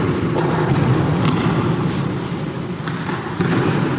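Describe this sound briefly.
Loud din of an aikido practice hall: repeated thuds of bodies being thrown and falling onto mats, with shuffling of many feet.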